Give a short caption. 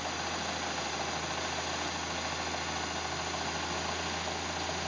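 Tractor engine running steadily, driving a grain cart's unloading auger as it pours shelled corn into a semi grain trailer.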